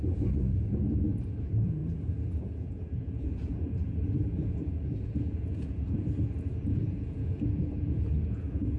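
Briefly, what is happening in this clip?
Running noise heard inside a moving 25T passenger coach: a steady low rumble of the wheels and bogies on the rails, with scattered faint clicks.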